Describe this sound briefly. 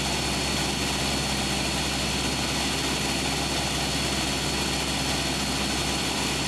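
Cessna 172's piston engine and propeller droning steadily, heard from inside the cabin, at an unchanging power setting, with a faint steady high whine over it.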